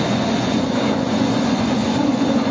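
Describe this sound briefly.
Astra IVA metro train running through a tunnel, heard from inside the car: a steady, loud rolling rumble of wheels on rail.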